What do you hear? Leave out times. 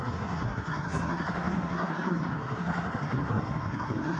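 A boat's engine running steadily at cruising speed, a constant loud hum with no change in pitch.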